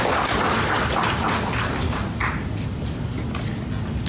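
Scattered applause from an audience, thinning out after about two seconds into a few stray claps.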